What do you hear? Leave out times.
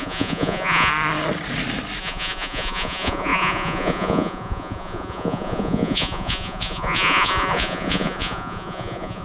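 Black-and-white cat purring in repeated breathing cycles while being stroked.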